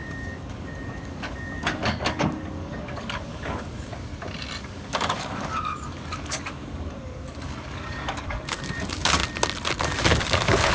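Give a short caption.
Komatsu excavator's diesel engine running while its bucket tears into a house.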